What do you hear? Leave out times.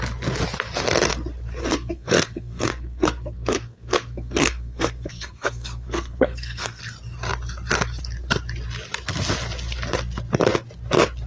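Close-miked crunching and chewing of powdery refrozen matcha ice.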